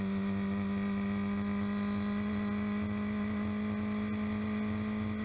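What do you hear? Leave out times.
Formula Ford race car's four-cylinder engine heard on board at high revs, holding a steady high pitch for long stretches.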